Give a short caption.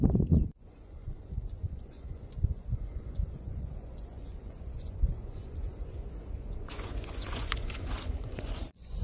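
Footsteps crunching on sand and gravel, with wind rumbling on the microphone and a steady high-pitched insect drone.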